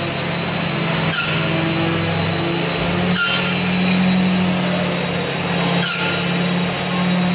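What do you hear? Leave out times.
Miter saw chopping thin wooden slats into short lengths.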